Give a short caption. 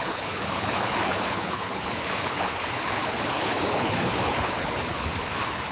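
Hurricane-force wind and storm-surge water rushing outside a building: a loud, steady rush of noise with no letup.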